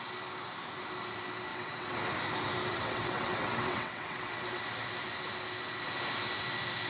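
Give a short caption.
Boeing 757's twin jet engines running at taxi power as the airliner rolls toward the runway.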